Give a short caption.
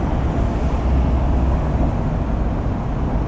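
A steady low rumble of passing road traffic.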